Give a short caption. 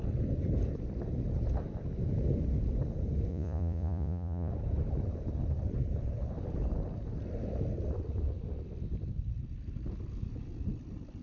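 Mountain bike ridden over a loose sandy dirt track.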